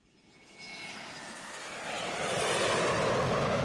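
Military jet engines, a rushing roar that swells from silence to loud over the first two to three seconds and then holds steady.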